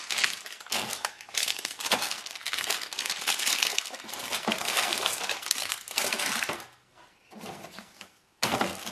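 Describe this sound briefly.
Plastic food packaging crinkling and frozen packs knocking against plastic freezer drawers as they are handled and sorted.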